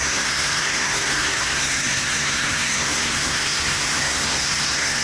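Bachmann HO-scale model train running fast around a loop of track with the power turned up: a steady, even whirr of the locomotive's motor and its wheels on the rails.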